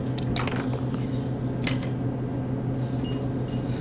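Eerie film sound: a steady low hum, a few sharp clicks in the first two seconds, then a quick run of short, high pings about two or three a second near the end.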